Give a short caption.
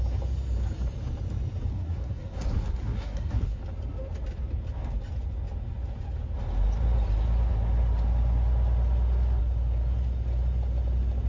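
Semi truck's diesel engine running, heard from inside the cab.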